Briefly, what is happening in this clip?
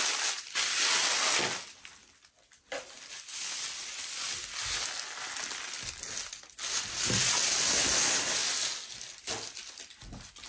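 Thin plastic wrapping crinkling and rustling as it is pulled off a subwoofer during unpacking.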